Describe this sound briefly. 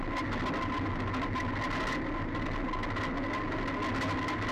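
Lada demolition-derby car's engine running, heard loud from inside the stripped cabin, with a steady high whine over it.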